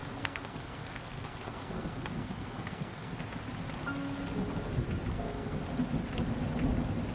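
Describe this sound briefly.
Rain falling steadily, with thunder rumbling.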